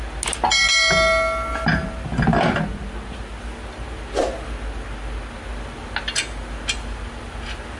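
A metal clank that rings for about a second, then a sharp click, a duller knock and a few lighter clicks: metal parts being handled while a wheel is fitted back onto the car's hub.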